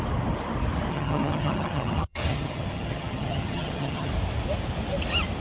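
Steady outdoor urban ambience: a low rumble of open-air noise with faint distant voices. The sound drops out for an instant just before two and a half seconds in, at an edit.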